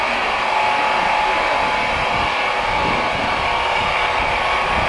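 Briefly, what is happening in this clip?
Sawmill log saw running, a loud, steady machine noise with no breaks.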